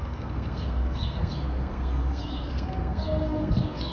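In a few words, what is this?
birds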